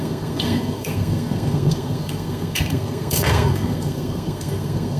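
Egg gravy simmering in a steel pan, with a few faint ticks and pops and one sharp knock about three and a half seconds in.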